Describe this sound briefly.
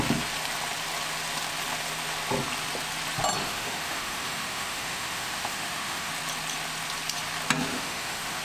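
Diced chicken, onion and garlic sizzling steadily in hot olive oil in a sauté pan, browning. A few sharp knocks and scrapes of the wooden spoon and utensils against the pan break through the sizzle.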